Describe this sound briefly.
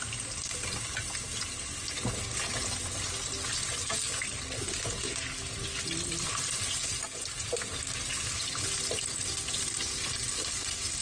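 Potato and carrot pieces frying in hot oil in a wok.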